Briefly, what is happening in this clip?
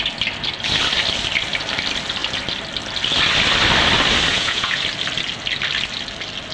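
Chicken pieces wrapped in potato deep-frying in hot sunflower oil in an iron wok.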